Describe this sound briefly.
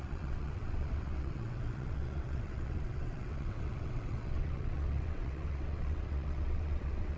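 Steady car-cabin road noise while driving on a snow-packed road: tyre rumble and a low engine hum.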